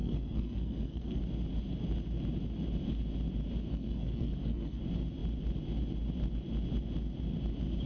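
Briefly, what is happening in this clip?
Steady cabin noise of a Boeing 737-200 Advanced in flight: the low, even rush of its Pratt & Whitney JT8D turbofans and airflow, with a thin high whine over it.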